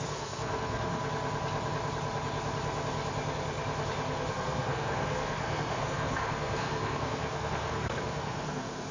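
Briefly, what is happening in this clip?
Compressed-air paint spray gun hissing steadily as it sprays, over a steady machine hum.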